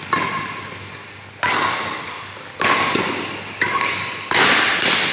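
Badminton racket strokes in a doubles rally: about five sharp hits on the shuttlecock, roughly a second apart, each trailing off in a short echo.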